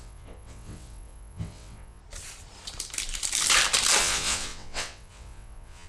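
A foil trading-card pack torn open and its wrapper crinkled by hand, a loud rustling tear about three and a half seconds in, after a few light clicks of cards being handled.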